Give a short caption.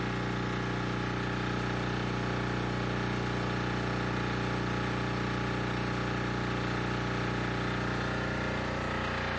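Military 3 kW diesel generator running steadily and very loud at close range, under load while charging a battery bank, with a steady low drone and mechanical clatter.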